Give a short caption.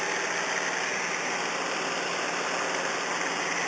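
Curtiss P-40 fighter's V-12 piston engine and rushing airflow heard from inside the cockpit, running hard through the takeoff run and climb.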